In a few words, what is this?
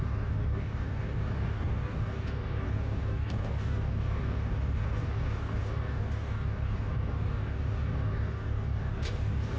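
engine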